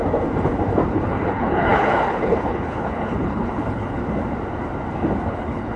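Interior of a Japanese commuter train standing at a station with its doors open: a steady hum of the carriage's equipment and the platform's ambience, with a brief louder swell about one and a half seconds in.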